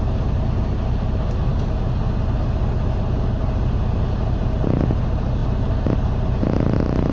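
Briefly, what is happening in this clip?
Freightliner Cascadia's diesel engine idling steadily at low idle, about 600 rpm: the parked regen it is being asked for is not running.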